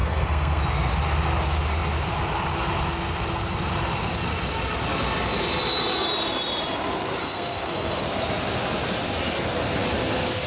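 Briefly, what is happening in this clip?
Freight train of covered hopper cars rolling past on a curve, steel wheels squealing against the rails in thin high whines over the steady rumble of the cars.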